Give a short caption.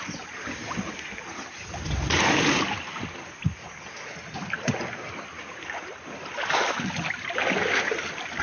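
Small boat sitting on calm water, with soft lapping at the hull and irregular knocks and rustles of things being handled on board.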